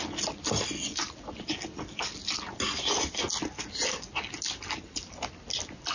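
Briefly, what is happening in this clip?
Close-up mouth sounds of people eating spicy instant noodles: chewing and biting, a run of short, irregular smacks and clicks.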